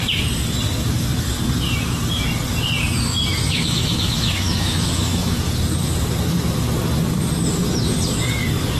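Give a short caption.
Birds chirping, many short calls scattered throughout, over a steady low outdoor rumble.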